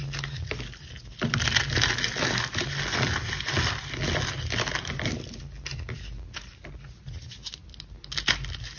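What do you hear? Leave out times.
Blocks of gym chalk being crushed and crumbled by hand: a dense, crunchy crackle of chalk breaking into chunks and powder, coming in bursts with short pauses.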